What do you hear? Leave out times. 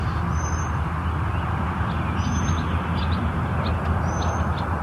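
Steady low outdoor rumble and hiss.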